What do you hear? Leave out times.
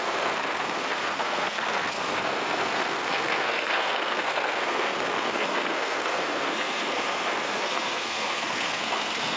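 A 1980 Ford Fiesta SuperSport driven at speed on a race track: engine and tyre noise under a steady rush of wind over an outside-mounted camera.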